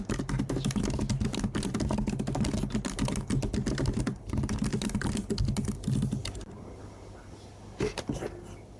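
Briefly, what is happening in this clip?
Typing on a computer keyboard.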